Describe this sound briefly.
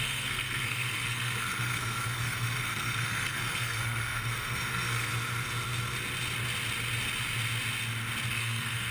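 Sport motorcycle engine pulling steadily at highway speed.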